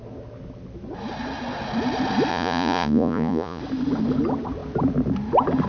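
Scuba diver breathing through a demand regulator underwater. A hissing inhale lasts about two seconds and stops abruptly, and the gurgling, bubbling rush of the exhale follows.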